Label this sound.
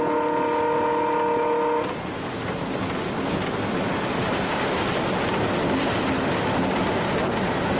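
locomotive horn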